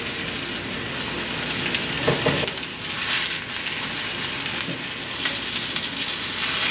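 Swordfish steaks sizzling steadily as they sear in hot oil in a stainless steel pan. About two and a half seconds in, the sizzle swells briefly as a spatula slides under one steak and shifts it.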